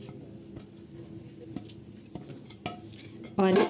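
Boiled macaroni being tipped from a dish into a plastic mixing bowl of dressed shredded salad, with faint, scattered clicks and scrapes of the dish against the bowl. A woman says one word near the end.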